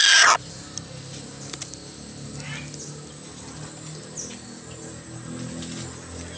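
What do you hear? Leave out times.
Insects droning steadily at a high pitch in the background.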